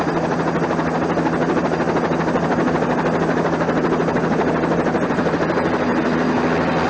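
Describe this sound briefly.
Single-engine turbine helicopter idling on the pad with its rotor turning, heard at close range.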